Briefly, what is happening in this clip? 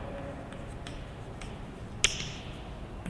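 Chalk tapping and scratching on a blackboard during writing.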